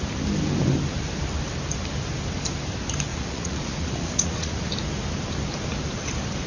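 Steady hiss of background noise, with a soft low rumble about half a second in. After that come faint sticky mouth clicks from biting and chewing a soft glutinous-rice kuih, with one sharper click about four seconds in.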